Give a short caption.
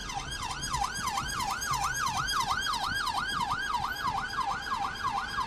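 Police siren on a fast yelp.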